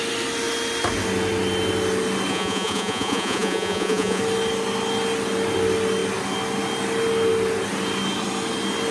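Hoover WindTunnel upright vacuum cleaner running on carpet on a newly fitted drive belt, with a steady high motor whine. A click comes a little over half a second in, and a lower hum then joins and keeps going under the whine.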